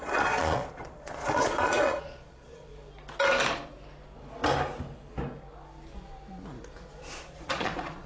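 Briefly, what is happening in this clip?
Kitchen drawers sliding open and shut and a nonstick frying pan clattering as it is taken out and set down on a gas stove: a series of separate knocks and rattles.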